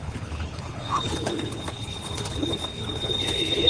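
Domestic pigeons cooing, with a thin, steady high-pitched tone that starts about a second in and holds.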